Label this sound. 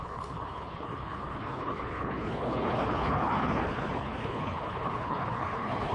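train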